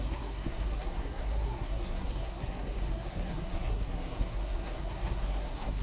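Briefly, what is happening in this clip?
Logging truck descending a steep, rough dirt road, heard from inside the cab: a steady low rumble of engine and road.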